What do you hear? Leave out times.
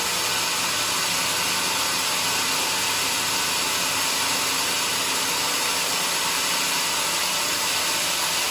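Vertical band sawmill ripping a bayur log as the carriage feeds it through the blade.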